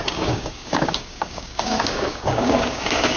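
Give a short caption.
Norcold 1200 RV refrigerator being worked out of its wall cabinet: irregular scraping, creaking and knocking as the fridge is rocked and slid against the cabinet opening and the wooden boards laid on the floor.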